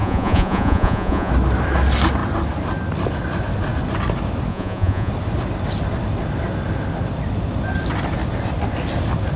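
Two large dogs tugging and chewing on a stick together: scattered small cracks and clicks of wood and teeth, with a sharper crack about one and a half seconds in.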